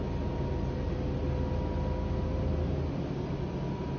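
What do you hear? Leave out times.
Cabin noise of a Scania Citywide city bus on the move: steady engine and road rumble.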